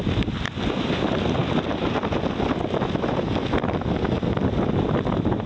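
Typhoon gale buffeting the microphone: a loud, steady rush of wind noise with heavy low-end rumble that swells in the first second.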